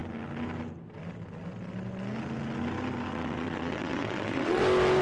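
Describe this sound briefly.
Car engine sounds cut together: first an engine swells up loudly and falls away, like a car passing; after a sudden cut an engine accelerates with its pitch climbing in steps.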